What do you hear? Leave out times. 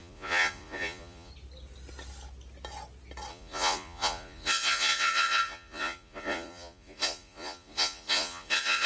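Metal spatula scraping and knocking against a black wok as fried food is scooped out into a bowl: irregular clinks and scrapes.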